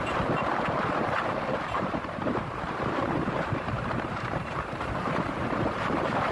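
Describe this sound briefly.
Steady wind rushing over the microphone on a moving motorcycle, with the bike's running and road noise underneath.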